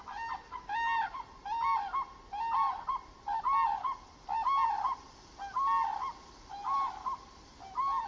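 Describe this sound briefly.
Common crane calling.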